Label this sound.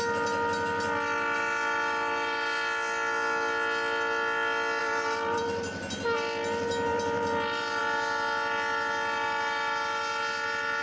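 locomotive horn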